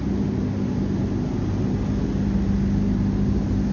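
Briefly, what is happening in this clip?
Compact street sweeper's engine and suction fan running at a constant speed: a loud, steady drone with an unchanging hum.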